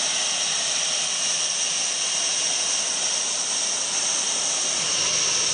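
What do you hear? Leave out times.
Panavia Tornado GR4's twin RB199 turbofan engines running on the ground while it taxis: a steady jet hiss with a high whine.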